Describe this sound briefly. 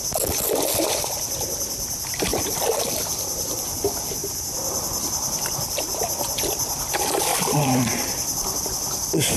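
Steady high-pitched drone of insects from the mangroves.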